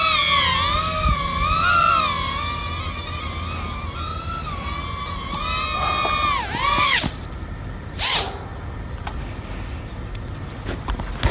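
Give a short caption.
Cheerson CX-10 nano quadcopter's tiny motors whining at a high pitch that rises and falls as the throttle changes.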